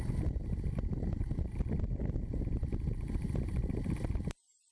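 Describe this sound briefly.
Wind buffeting the microphone over the rumble of a vehicle in motion, the sound of a dashcam riding in traffic.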